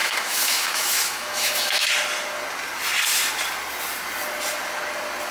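Sheets of sublimation paper and butcher paper rustling and sliding under the hands as they are smoothed and shifted into place. A few faint, brief swishes, the loudest about one and a half seconds in.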